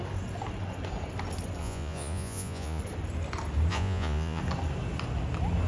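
Shod horse's hooves clip-clopping on cobblestones in a few irregular steps as the cavalry horse shifts and turns, the strikes clearer in the second half.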